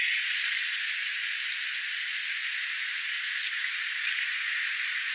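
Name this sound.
jay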